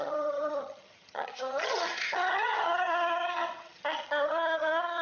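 Papillon puppy giving long, drawn-out whining cries, several in a row, each held for a second or more with short breaks between. A brief rustling noise comes about one and a half seconds in.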